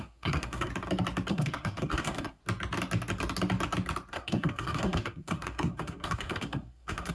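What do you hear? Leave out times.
Fast typing on a mechanical keyboard.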